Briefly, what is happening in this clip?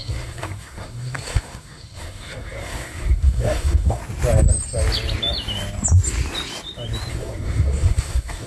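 Outdoor ambience.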